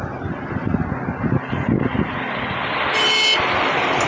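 Road traffic on a highway: a steady low rumble of vehicles, with a brief high-pitched tone about three seconds in.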